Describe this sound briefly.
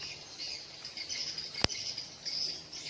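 Shrill insect chorus: a continuous, high-pitched chirring that pulses in rapid waves.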